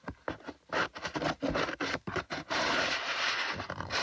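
Packaging being handled during an unboxing: a run of quick rustles and scratches, then a longer continuous scrape over the last two seconds.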